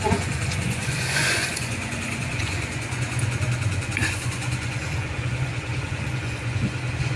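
Steady low rumble with a fast flutter: air from an electric fan buffeting the microphone.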